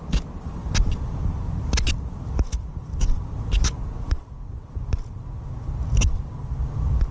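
Scattered sharp clicks and light knocks, a dozen or so at uneven intervals, over a low steady rumble.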